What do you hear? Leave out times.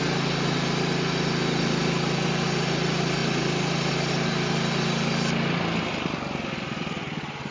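Woodland Mills HM130MAX bandsaw sawmill running steadily on its gas engine as the band blade cuts lengthwise through a small log.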